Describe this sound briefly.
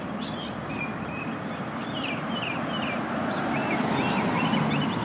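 A mockingbird singing, running through series of short chirped phrases, each repeated several times in a row.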